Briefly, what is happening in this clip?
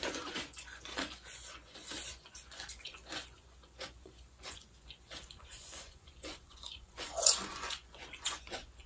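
Pani puri being eaten: crisp fried puri shells crunching as they are bitten and chewed. There are many small crunches and a few louder bites spread through.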